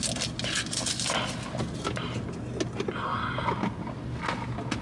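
Scattered light clicks and knocks with brief rustles, from drink cups being handled, over a faint low steady hum.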